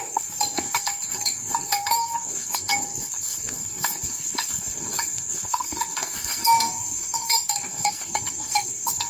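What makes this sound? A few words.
cowbell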